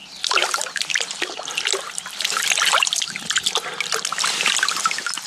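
Shallow river water splashing and trickling around hands as a trout is released and swims off, with one sharp splash about half a second in and a run of smaller splashes after it.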